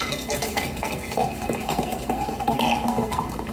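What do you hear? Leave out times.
A fizzy amber drink poured from a glass bottle into a wine glass, foaming as it fills. The stream splashes and the bottle neck glugs irregularly.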